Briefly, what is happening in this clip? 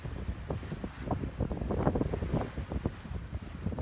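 Wind buffeting the microphone in gusts over the wash of water around a sailing boat under way.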